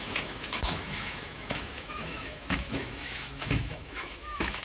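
Footsteps on stone steps, about one a second, with one sharper knock about half a second in, over a faint high steady buzz.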